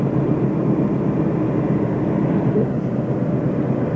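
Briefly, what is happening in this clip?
Steady road and engine noise inside a moving car's cabin, even in level throughout.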